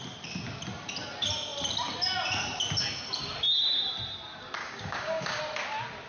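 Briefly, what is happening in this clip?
Basketball players' sneakers squeaking on a hardwood gym floor in short, high chirps.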